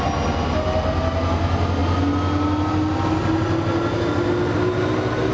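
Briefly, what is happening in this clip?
A Bombardier electric locomotive pushes a train of passenger coaches away. Its traction motors give off a whine that climbs in pitch over rail rumble as the train picks up speed.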